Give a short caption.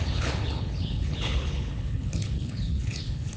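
A steady low outdoor rumble with scattered short, high chirps that fall in pitch.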